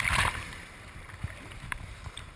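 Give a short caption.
White water splashing and rushing around a kayak heard from a camera on its deck.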